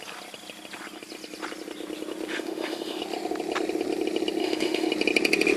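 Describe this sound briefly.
Small motorcycle towing a side-mounted cargo cart passing by.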